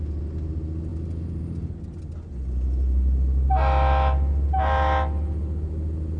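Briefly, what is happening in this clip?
MAN LE280B 4x4 truck's diesel engine running under way, its note dipping briefly a few times.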